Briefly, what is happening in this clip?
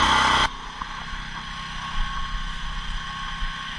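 Petrol pressure washer with a Honda GX390 engine, heard running just after starting.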